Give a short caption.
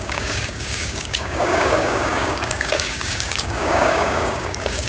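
Hands squeezing and crumbling wet red dirt in a bowl of muddy water: sloshing and wet crumbling.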